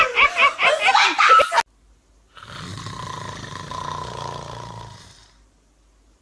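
A person laughing in quick bursts for about two seconds, ending on a higher note and cutting off abruptly. After a short gap comes a fainter, steady noise with a low hum lasting about three seconds.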